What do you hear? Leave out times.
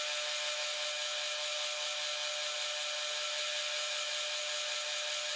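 Metal lathe running while a bar held between centres is turned down with the tool hand-fed: a steady mechanical whir of many even tones from the lathe's gears and drive.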